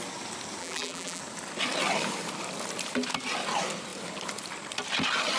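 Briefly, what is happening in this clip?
Curd-marinated quail going into a large biryani cooking pot: wet, sloshing bursts as the meat is tipped in and moved about, about three of them, with a few sharp knocks of metal in between.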